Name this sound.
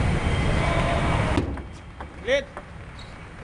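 crowd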